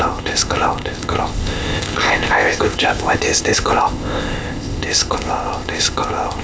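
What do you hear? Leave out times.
A man whispering softly in short phrases.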